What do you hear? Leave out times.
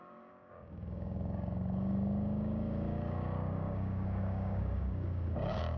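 Audi RS5's naturally aspirated 4.2-litre V8, ABT-remapped, through a Capristo exhaust, heard close at the tailpipe under hard acceleration.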